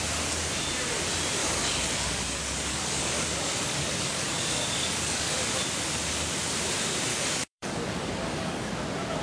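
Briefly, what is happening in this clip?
A steady rush of water from the Prometheus fountain's jets.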